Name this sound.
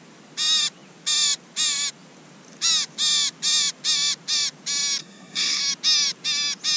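bird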